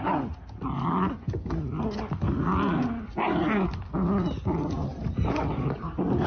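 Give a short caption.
Puppies barking and growling as they play-fight and tug over a plush toy.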